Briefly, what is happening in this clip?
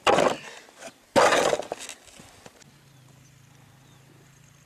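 A series of about seven sharp knocks and crunching cracks as dried yak dung cakes are kicked and broken loose from the frozen ground.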